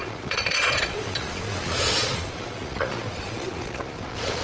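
Metal clinks and clicks of bolts and tools being handled while the upper timing-belt cover bolts are started by hand on a car engine. A quick run of ringing clinks comes about half a second in, then a few single ticks and a brief rustle.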